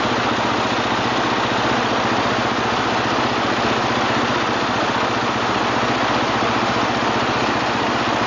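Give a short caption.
Motorbike engine running steadily, its pitch unchanged throughout, over a loud even hiss.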